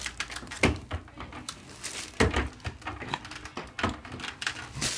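A few scattered soft knocks and rustles, about four, the strongest about two and a half seconds in: handling noise as a baby is moved about on a paper-covered examination table.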